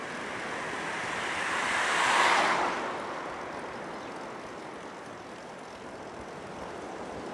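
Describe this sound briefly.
Steady wind and rolling noise from a moving bicycle.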